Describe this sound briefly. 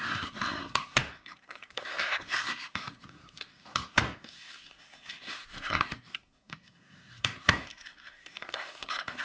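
Cardstock being folded along its score lines and burnished flat: irregular papery scraping and rustling, broken by many sharp taps and clicks against the cutting mat.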